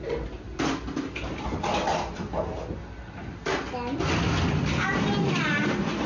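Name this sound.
speech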